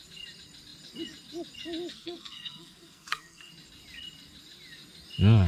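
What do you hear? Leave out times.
Night insects chirping in a steady rhythm of short high notes.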